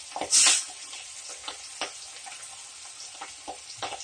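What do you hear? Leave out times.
Fish steaks deep-frying in hot oil in a kadai: steady sizzling with many sharp crackling pops.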